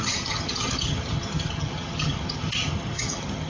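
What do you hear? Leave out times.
Computer keyboard typing: a scatter of light key clicks.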